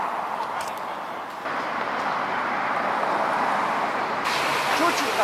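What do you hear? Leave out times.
Steady road traffic noise with faint voices in the background.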